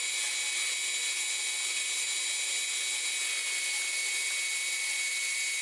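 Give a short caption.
Machine-shop cutting noise.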